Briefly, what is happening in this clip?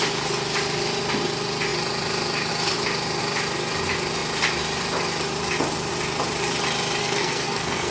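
Film projector running steadily, its motor and intermittent film mechanism making a continuous rapid mechanical clatter with a fixed hum.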